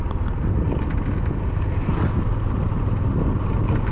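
Motorcycle running steadily while being ridden on the road, a continuous low hum.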